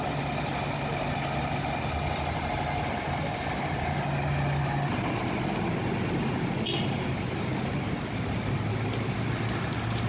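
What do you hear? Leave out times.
City street traffic.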